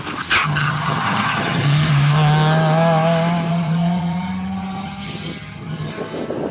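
Rally car passing at speed on a gravel stage and accelerating away, its engine climbing in pitch through a gear change and then rising steadily, with gravel crunching and spraying under the tyres. A sharp bang about half a second in is the loudest moment.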